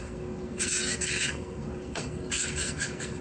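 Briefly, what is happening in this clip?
Handling noise.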